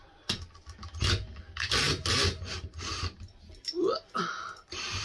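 Hart cordless drill backing a screw out of a ceiling fan mounting plate: clicks and clatter of the bit and hardware being handled, then the drill briefly whirring near the end as the screw comes out.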